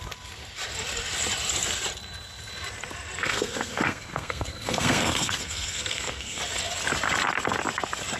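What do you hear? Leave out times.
Traxxas TRX-4 RC rock crawler driving over loose rocks: short spurts of electric motor and gear whine, with tyres and body scraping and clattering on stone.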